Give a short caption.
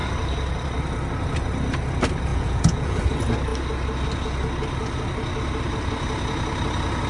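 Diesel engine of a 2002 Mack Quantum truck idling, heard from inside the cab.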